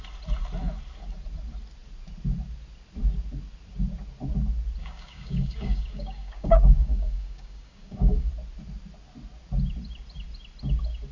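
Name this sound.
boat hull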